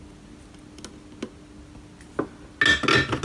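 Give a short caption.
Sparse sharp clicks and snips of a small hand tool working wire at the metal lugs of a guitar's three-way blade switch.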